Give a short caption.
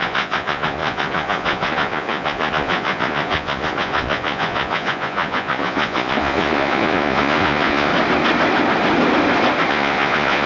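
Victorian Railways R class 4-6-4 steam locomotive R 707 working at speed, its exhaust beating rapidly and evenly.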